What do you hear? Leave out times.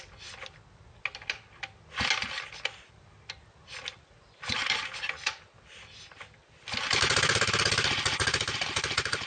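1944 J.A.P. Model 3 single-cylinder stationary engine turned over by hand in several short cranking bursts.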